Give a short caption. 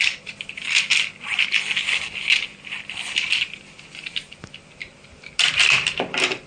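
A 3D-printed plastic hand being handled, its jointed finger segments clicking and rattling against each other as they flop about.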